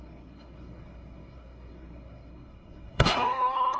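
A single shot from a Taurus G3c 9mm pistol about three seconds in, a sharp crack followed by a steady ringing tone. The pistol is firing hollow-point defense rounds to test whether it feeds them.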